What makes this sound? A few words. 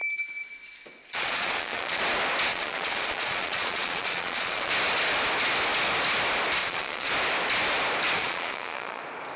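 pistol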